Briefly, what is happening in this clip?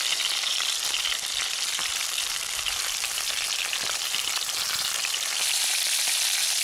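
Chicken and potato slices sizzling and frying in a camp frying pan over a wood fire.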